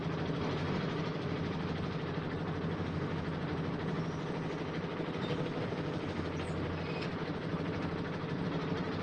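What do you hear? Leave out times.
Engine of a concrete mixer-cum-lift machine running steadily under load, driving the mixing drum and hoist.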